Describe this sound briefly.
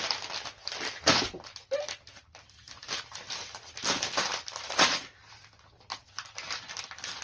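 Wrapping paper crinkling and tearing in irregular bursts as a German Shepherd dog pulls and chews at a wrapped present.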